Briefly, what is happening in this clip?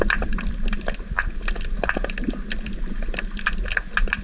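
Sound recorded under water: a dense, steady crackle of sharp clicks over a low rumble of moving water.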